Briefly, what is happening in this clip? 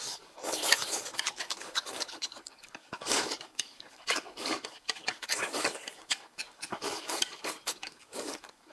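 Close-up eating sounds: two people slurping noodle sheets and sauce and chewing, with quick clicks of chopsticks and mouth noises between the slurps.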